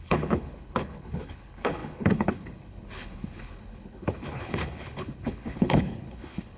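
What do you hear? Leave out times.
Plastic trim clips being worked loose with a screwdriver and a clip removal tool: irregular clicks, taps and scrapes of tool on plastic.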